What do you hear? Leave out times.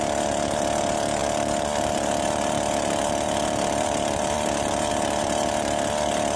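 Small fibreglass fishing skiff's engine running steadily under way.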